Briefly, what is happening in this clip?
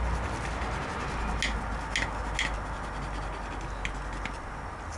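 Sharp clicks and light taps of gloved fingers handling and pressing on the plastic casing of a cable modem. There are about eight separate clicks, spread through, over a low steady rumble.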